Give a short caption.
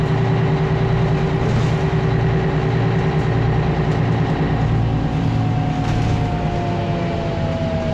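Mercedes-Benz Citaro O530G articulated bus's diesel engine running under way, heard from inside the bus.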